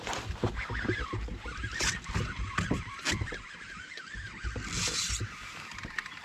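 Uneven low rumbling with several sharp knocks from a Hobie Pro Angler 14 360 pedal kayak as it is turned and maneuvered, with a brief hiss a little after four and a half seconds in.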